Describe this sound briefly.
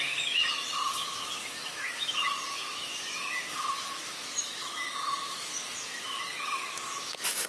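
Forest ambience of many birds chirping and singing, with one call repeating the same mid-pitched note over and over.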